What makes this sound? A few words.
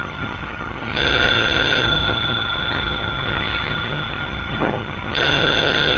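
telephone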